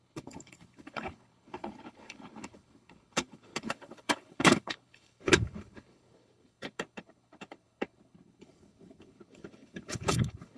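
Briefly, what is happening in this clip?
Sheet-metal parts of a butane camp stove being handled during disassembly: scattered clinks and clatters of metal on metal.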